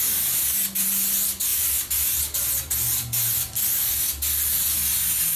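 Aerosol spray can of silver metallic motorcycle paint hissing as the base coat is sprayed on in thin passes. The hiss is steady but broken by about ten very short gaps, every half second or so, where the nozzle is let go between strokes.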